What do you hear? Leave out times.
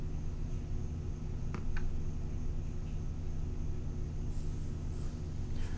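Steady low droning hum, like a running motor or fan.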